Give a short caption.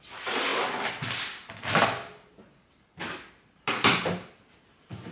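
Things being handled and moved about.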